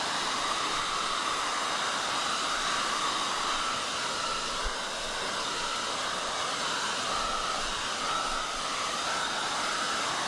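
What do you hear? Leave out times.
Handheld hair dryer running steadily, blowing air over wet watercolour paper to dry it.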